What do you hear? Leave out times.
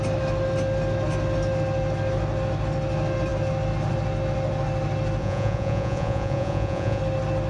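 Tractor engine running steadily while it powers a crop sprayer applying insecticide against scale insects, a constant hum with a steady high-pitched tone above it.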